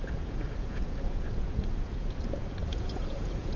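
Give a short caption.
Muffled underwater sound heard through a camera's waterproof housing: a steady low rumble of moving shallow seawater with scattered faint clicks and taps.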